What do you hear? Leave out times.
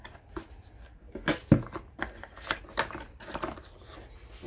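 Cardboard perfume box and its black card insert being handled and slid apart: an irregular run of rustles, scrapes and sharp clicks.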